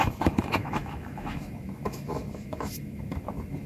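Cardboard laptop packaging being handled: faint scraping and rubbing with scattered light taps as a cardboard flap is lifted and bent back.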